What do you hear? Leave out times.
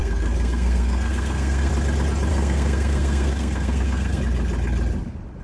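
Old car's engine running as the car drives, heard from right on the hood.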